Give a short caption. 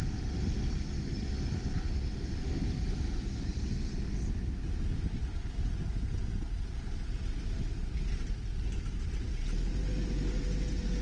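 Toyota Hilux 4x4 driving along a dirt track: a continuous loud rumble of engine and tyres on the dirt, picked up by a camera mounted on the outside of the truck.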